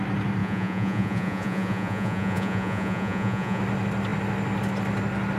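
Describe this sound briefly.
Valtra T174 tractor's six-cylinder diesel engine heard from inside the cab, running steadily at a constant pitch under load while pulling a five-furrow reversible plough.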